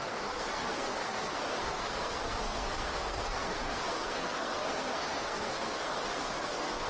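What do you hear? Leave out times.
River water rushing over rocks and boulders in shallow rapids: a steady rushing noise.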